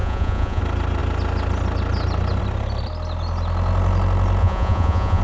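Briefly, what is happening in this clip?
Heavy vehicle engine running steadily.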